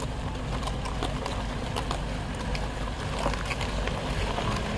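Jeep Wrangler engine running as the SUV creeps forward at walking pace: a steady low hum, with scattered sharp clicks and knocks over it.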